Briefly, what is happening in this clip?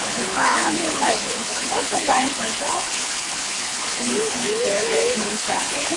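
Indistinct voices of people and children talking, none of it clear words, over a steady hiss.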